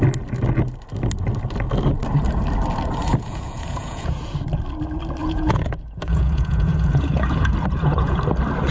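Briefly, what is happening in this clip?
Scuba diver's regulator exhaust bubbles gurgling and rumbling underwater, in long runs with short breaks.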